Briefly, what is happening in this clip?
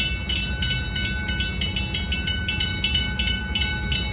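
Bridge-gate warning bell at a raised bascule bridge, ringing in fast, steady strokes with a low rumble underneath.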